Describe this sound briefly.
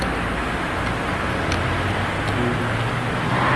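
Car traffic on a town street: engines and tyres of cars driving past.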